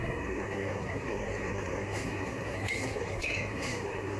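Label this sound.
spoon and tap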